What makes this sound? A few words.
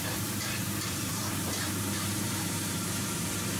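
frying food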